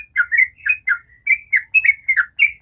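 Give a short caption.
Yellow-vented bulbul singing a fast, continuous run of bubbling, chattering notes.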